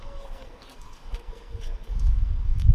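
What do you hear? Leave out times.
Close-miked eating: chewing mouthfuls of rice and braised pork, with scattered light clicks of wooden chopsticks against a ceramic bowl.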